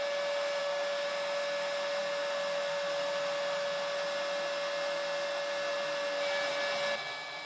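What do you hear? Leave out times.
Router spindle on a homebuilt CNC machine running with a steady whine as it carves a wooden sign, while the stepper motors driving the axes add low tones that shift in steps as the machine moves.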